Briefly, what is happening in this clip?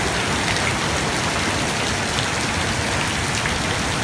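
Heavy rain falling steadily onto a waterlogged yard and puddles, a dense even hiss with occasional sharp ticks of single drops.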